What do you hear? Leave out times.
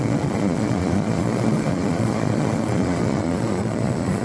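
Steady rush of wind over a ParkZone RC Spitfire's onboard camera in flight. The model's electric motor and propeller hum underneath, their pitch shifting now and then with the throttle.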